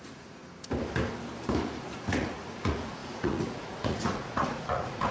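A run of about a dozen hard thuds, roughly two a second, coming closer together near the end.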